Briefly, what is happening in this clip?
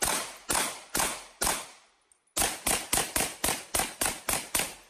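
Pistol gunfire.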